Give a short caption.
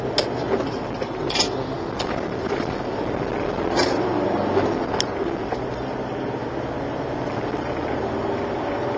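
A car driving through city traffic, heard from inside.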